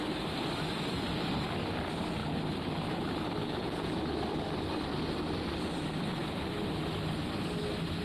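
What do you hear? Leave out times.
Fountains of Bellagio water jets spraying and falling back into the lake.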